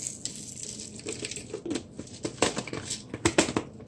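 Coarse pink salt crystals rattling and sliding against the inside of a glass jar as it is tilted and turned, a dense, irregular run of small sharp clicks.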